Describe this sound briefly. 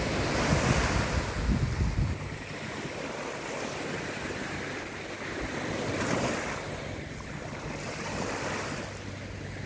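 Small Mediterranean waves breaking and washing up a sandy beach.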